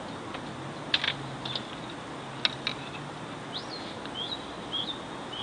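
A bird chirping outdoors: a series of short, curved chirps in the second half, over a steady background hiss. A few sharp clicks come earlier, about one and two and a half seconds in.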